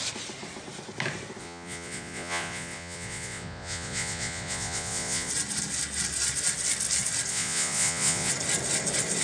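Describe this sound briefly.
Fast back-and-forth scrubbing of a swab across a graphics card's bare GPU die, wiping off old thermal paste. A few light clicks come first.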